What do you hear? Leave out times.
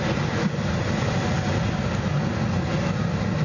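Sea surf washing and swirling over rocks on a rocky shore, a continuous low rush without pauses.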